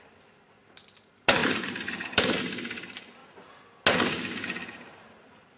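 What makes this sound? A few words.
pistol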